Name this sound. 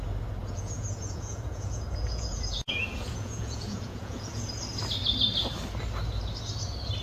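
bird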